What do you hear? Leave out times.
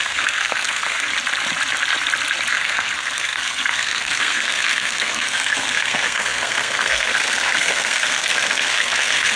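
Chicken pieces deep-frying in hot oil in a disco, a wide plow-disc pan: a steady sizzle dense with fine crackling pops.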